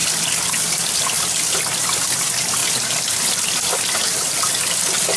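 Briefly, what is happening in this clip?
Shallow water trickling over rocks in a small stream: a steady babble with many small plinks and splashes scattered through it.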